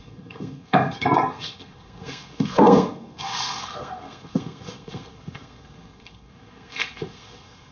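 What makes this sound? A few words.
engine hoist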